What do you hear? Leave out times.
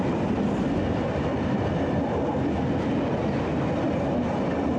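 Freight train's open box wagons rolling past at close range, with steady loud wheel-on-rail noise.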